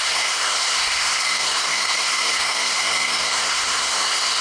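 Handheld hair dryer running steadily, a rush of air with a faint high whine, blowing over freshly sprayed edges of a lace wig to lay the flyaways.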